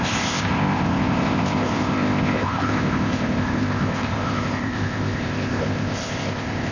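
Small engine of a ride-on scale diesel locomotive running steadily as the locomotive and its riders' cars pass close by.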